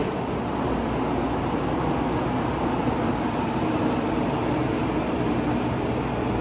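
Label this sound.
train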